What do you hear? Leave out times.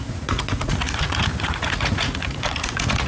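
Typing on a computer keyboard: a fast, uneven run of key clicks.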